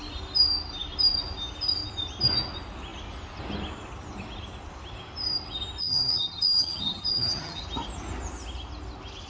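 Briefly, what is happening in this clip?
Songbirds singing outdoors.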